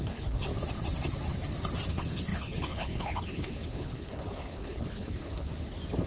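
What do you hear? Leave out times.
Insects giving a steady, unbroken high-pitched drone.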